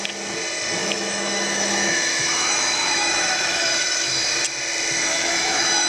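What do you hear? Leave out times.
Spindle of a Makino KE55 CNC vertical toolroom mill running at speed: a steady, high machine whine made of several tones.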